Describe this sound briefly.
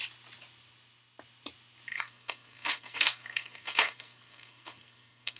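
Foil wrapper of a 2019 Rookies and Stars football card pack being torn open by hand: irregular crinkling rips and crackles.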